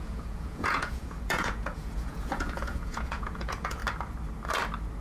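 Hard plastic clicks and taps from a toy core drill being handled and fitted onto its clear plastic display stand: sharp clicks about a second in and again half a second later, lighter ticks after that, and the loudest click near the end.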